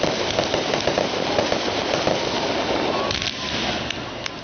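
Aerial fireworks crackling: a dense run of sharp, irregular pops from a gold burst, with a louder bang near the end.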